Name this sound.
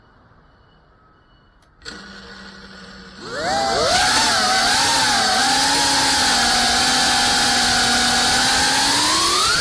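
FPV drone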